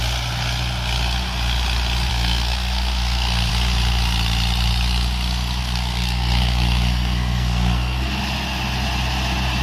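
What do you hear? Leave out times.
Mahindra Arjun 555 DI tractor's four-cylinder diesel engine running steadily while it drives a rotavator through the soil.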